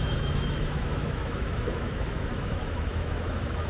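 Steady low rumble of city street background noise, traffic-like, with no distinct events.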